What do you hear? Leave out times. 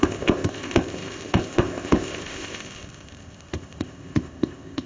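A 100-shot firework cake ("Chaos") firing: runs of rapid launch thumps and aerial bangs with crackling between them.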